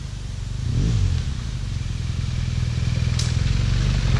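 BMW R1200GS Adventure's boxer-twin engine pulling up a dirt trail toward the camera, growing steadily louder as the bike approaches. There is a brief rev about a second in and a sharp clack about three and a half seconds in.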